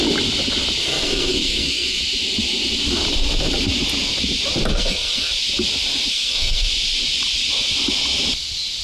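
Scattered knocks and clunks of fishing tackle being handled in a plastic kayak, over a steady high hiss. The hiss drops abruptly about eight and a half seconds in.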